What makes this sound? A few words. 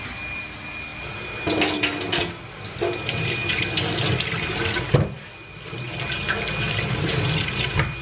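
water tap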